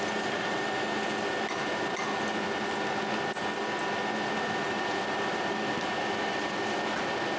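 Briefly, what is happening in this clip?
Steady hum of a kitchen stove and appliances, with several steady tones, while a pot of water heats on a black glass hob; a few light clicks of pots and utensils.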